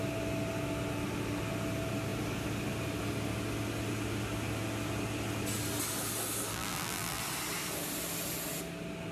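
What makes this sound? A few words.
edge banding machine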